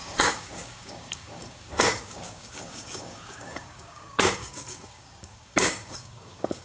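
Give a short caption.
A cleaver chopping raw chicken into pieces on a thick wooden chopping block.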